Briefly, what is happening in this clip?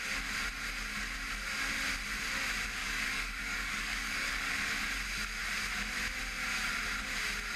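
Arctic Cat XF 8000 snowmobile's two-stroke twin, fitted with an aftermarket exhaust, running hard at speed. The engine note holds steady with small rises and dips in pitch.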